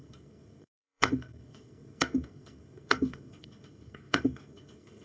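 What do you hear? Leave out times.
Computer mouse clicking.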